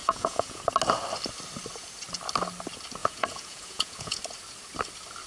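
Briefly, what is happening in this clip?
Underwater sound picked up by a camera in a waterproof housing.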